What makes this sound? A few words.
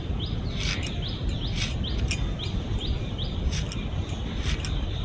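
bird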